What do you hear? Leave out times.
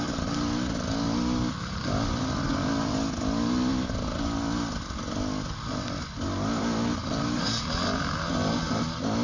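Enduro motorcycle engine being ridden, its pitch rising and falling again and again with the throttle, over a steady rushing noise, with scattered short knocks and clatter.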